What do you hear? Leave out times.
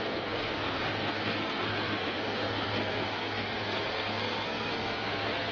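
Taiwan Railways DR2800 diesel multiple unit pulling out of the station.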